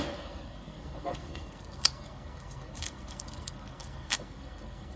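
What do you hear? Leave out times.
Car interior parts being handled and refitted: irregular sharp clicks and knocks of plastic trim, clips and panels.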